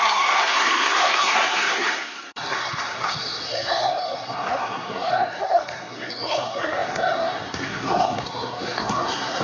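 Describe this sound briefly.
Game sound from basketball games in gyms: crowd voices and shouts with a basketball bouncing.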